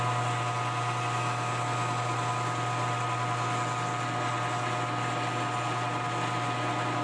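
Milling machine spindle running steadily as a #31 drill bit cuts through an AR-15 front sight base, a constant motor hum with a few steady whining tones.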